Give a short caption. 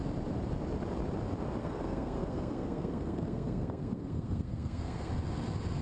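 Wind buffeting a bonnet-mounted camera's microphone over the running of a Subaru Forester 2.5XT's turbocharged flat-four engine, driven at track speed.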